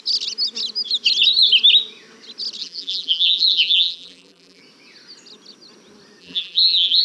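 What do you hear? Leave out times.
Small songbirds twittering in four quick bursts of rapid, high chirps, with short pauses between them, over a faint low steady buzz.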